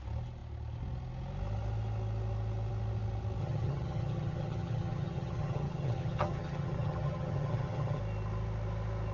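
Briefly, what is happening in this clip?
JCB 3DX Xtra backhoe loader's four-cylinder diesel engine running under load as the front bucket pushes and carries a large stone.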